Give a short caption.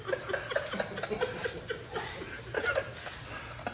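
Soft laughter.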